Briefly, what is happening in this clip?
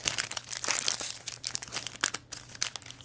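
Foil Return to Ravnica booster pack wrapper being torn open and crinkled by hand.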